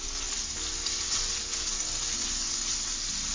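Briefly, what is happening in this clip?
Cut-up bacon pieces sizzling and crackling in a frying pan on the stove.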